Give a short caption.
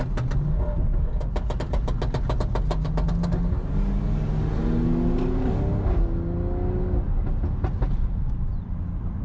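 A car engine revving hard.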